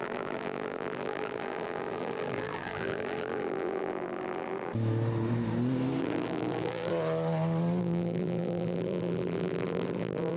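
Race car engines at full throttle in two shots. First a rally car passes at speed, its engine note swelling and falling away about two and a half seconds in. After a sudden cut, a GT race car accelerates hard on tarmac, its engine note climbing and then holding high, with a brief break near the end.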